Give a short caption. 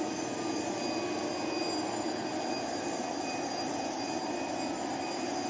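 CNC router spindle milling lettering into a PVC sheet. A steady, even machine noise with thin high whining tones running over it.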